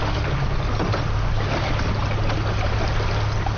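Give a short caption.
Small aluminium skiff running under motor, a steady low drone, with the hull knocking and splashing on the chop.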